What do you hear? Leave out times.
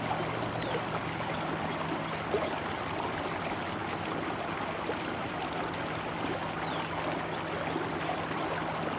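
Small rain-swollen stream rushing and burbling over a riffle, a steady water rush. A few faint, short, high chirps of songbirds now and then above it.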